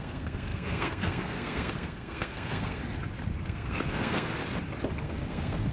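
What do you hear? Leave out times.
Wind buffeting the microphone on the deck of a sailing catamaran under way, over the rush of sea water, with irregular louder gusts.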